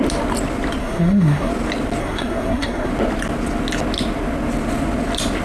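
Close-miked chewing of gummy candy: soft, scattered wet mouth clicks, with a brief hummed 'mm' about a second in.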